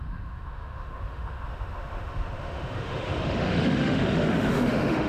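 A train approaching along the track, its rolling noise swelling and growing louder from about halfway through.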